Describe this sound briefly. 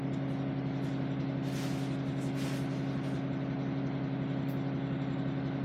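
Engine of a stopped vehicle idling, heard from inside the cab: a steady low hum.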